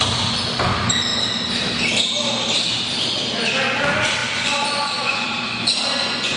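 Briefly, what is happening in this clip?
A basketball being dribbled and bouncing on an indoor court floor during a pickup game, echoing in a large gym, with players' voices calling out over it.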